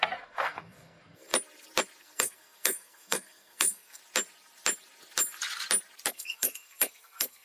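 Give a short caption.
Hammer blows on hot iron on a steel anvil.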